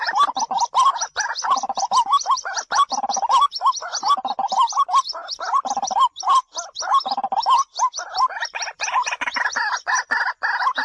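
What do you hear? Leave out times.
White-breasted waterhen chicks calling for the parent bird.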